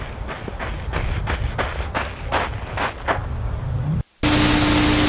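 Running footsteps crunching on gravel, about three soft steps a second over faint outdoor wind. The sound then cuts out for a moment, and a loud steady hiss with a low hum fills the end.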